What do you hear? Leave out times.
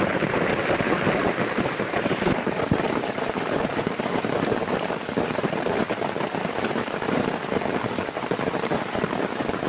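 Heavy rain falling steadily.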